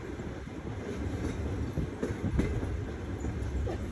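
Train running along the track: a steady rumble with occasional clicks from the wheels.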